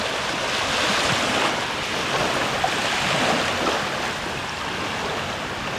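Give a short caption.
Small waves washing and lapping onto a sandy shore.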